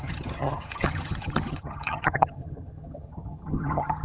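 Water splashing at a boat's side as a large fish is lifted by the tail, with wind on the microphone. About two seconds in the sound turns muffled and gurgling: water sloshing over a camera held at the waterline.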